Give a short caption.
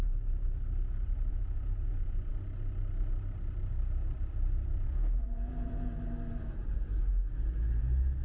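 Cab noise of a 2002 Land Rover Defender 90 on the move, its Td5 five-cylinder turbodiesel running with a steady low drone under road rumble.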